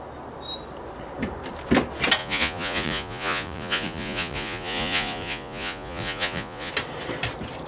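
Irregular small clicks, creaks and rustles of movement close to the microphone, a few louder knocks among them, starting about one and a half seconds in over a faint room hum.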